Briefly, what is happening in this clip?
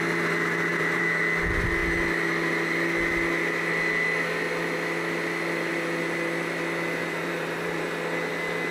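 The Baker electric stand mixer's motor running steadily with a constant whine as its beater mixes banana cake batter in the stainless steel bowl.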